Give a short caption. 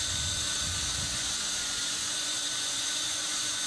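Cordless drill running steadily at speed, driving a #14 self-drilling tek screw through overlapping galvanized steel tubing.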